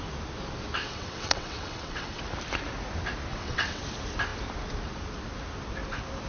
Clooncoul, Co. Clare, Ireland - binaural recording demonstration, Co. Clare, Ireland
demonstration binaural recording method
County Clare, Munster, Republic of Ireland, 17 May 2013